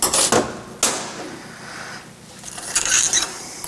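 Metal clanks and clinks as the Fox shock's parts are handled at the vise: two sharp knocks within the first second, then a short rattling clatter about three seconds in.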